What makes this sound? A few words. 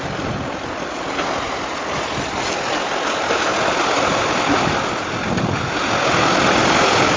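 waves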